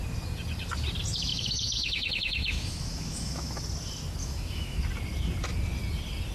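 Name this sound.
bird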